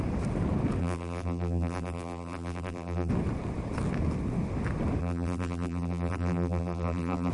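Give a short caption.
Strong sea wind buffeting the microphone in uneven gusts, with the surf of the sea beneath it.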